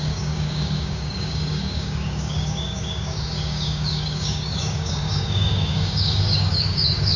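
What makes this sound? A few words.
bird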